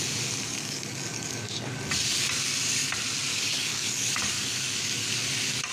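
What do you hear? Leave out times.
Beef steak sizzling in a hot ridged grill pan: a steady hiss with scattered pops and crackles.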